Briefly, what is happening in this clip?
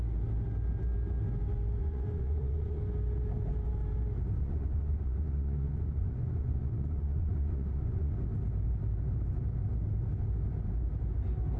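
Steady low road and engine rumble heard inside a passenger van's cabin while it drives on an expressway, with a fainter drone that slowly rises and falls in pitch as the van's speed changes.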